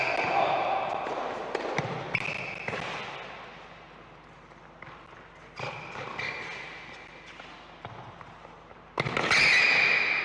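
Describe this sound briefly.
Tennis rally.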